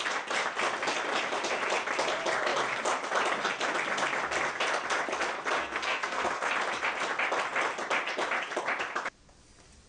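Audience applauding, a dense patter of many hands clapping that cuts off suddenly near the end.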